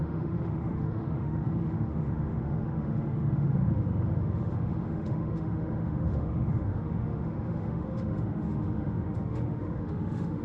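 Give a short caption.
Car engine and road noise heard from inside the cabin while driving, a steady low hum over an even rush.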